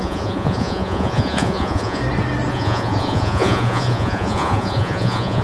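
Hoofbeats of a horse cantering on sand arena footing, over a steady low hum.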